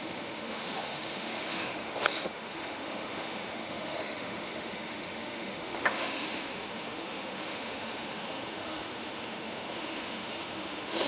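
Hot-air rework station blowing a steady hiss of hot air, reflowing solder to refit a small part on an LED TV panel's circuit board, with three light clicks along the way.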